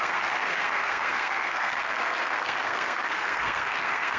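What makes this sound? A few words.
applause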